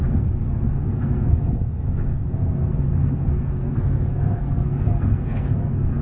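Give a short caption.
Steady low running rumble of a Tokyo Monorail train, a rubber-tyred straddle-beam monorail, heard from inside the moving car. A faint steady hum sits under it.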